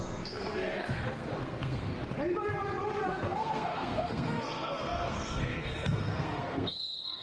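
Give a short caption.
Basketball dribbling on a hardwood gym floor with short sneaker squeaks, and spectators shouting and cheering in the echoing gym.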